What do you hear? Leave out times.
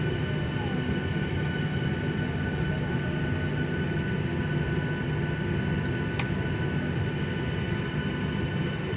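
Cabin noise of a jet airliner taxiing, heard inside the cabin at a window seat over the wing: a steady hum with several constant whining tones from the engines running at taxi power.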